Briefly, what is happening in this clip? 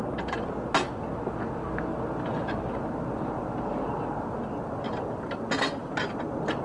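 Manual tire changer worked by hand: its steel bar clanking against the changer and a steel wheel rim as a tire is levered off, with scattered sharp metal knocks.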